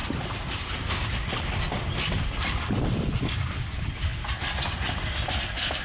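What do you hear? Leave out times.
Cumbres & Toltec narrow-gauge steam train rolling past, its coaches rumbling and clicking over the rails.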